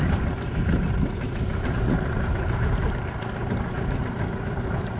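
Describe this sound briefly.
Small outboard motor running at low speed on an aluminum boat. A steady hum whose pitch shifts a little a few times.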